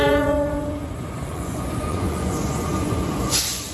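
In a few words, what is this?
diesel locomotive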